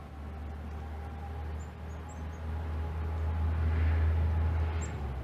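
Low engine rumble of a passing motor vehicle, swelling to its loudest near the end and then dropping away. A few faint, high bird chirps sound over it, in the middle and again near the end.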